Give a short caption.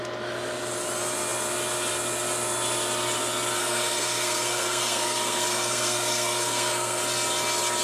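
Foot-pedal variable-speed micromotor rotary tool running with a steady high whine while its bit cleans mold lines and sprue nibs off plastic model-kit suspension parts.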